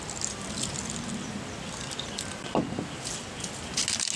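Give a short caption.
Dry crinkling and crackling as ground black pepper and other seasonings are shaken into a pot of fish and vegetables. It comes in spells.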